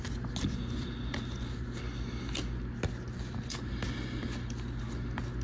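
Baseball trading cards being handled and flipped off a stack one at a time: faint, irregular flicks and clicks of card stock, over a steady low room hum.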